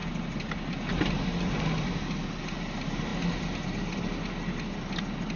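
Off-road vehicle engines idling with a steady low hum, with a few faint ticks over it.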